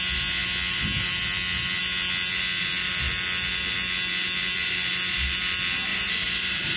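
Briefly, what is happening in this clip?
Corded permanent-makeup (eyebrow tattoo) pen running with a steady high electric buzz while its needle works along an eyebrow.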